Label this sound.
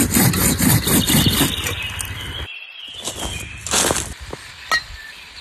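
knife on wood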